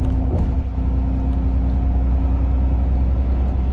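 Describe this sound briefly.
Vehicle running steadily under a continuous low rumble, with several steady engine or motor tones.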